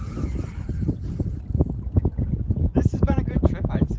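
Wind buffeting the microphone, a gusty low rumble, with a quick run of sharp clicks and knocks in the second half and a short bit of voice about three seconds in.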